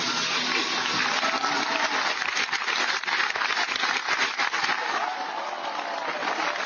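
Crowd applauding over splashing water, with scattered voices; the clapping is thickest about two and a half to four and a half seconds in.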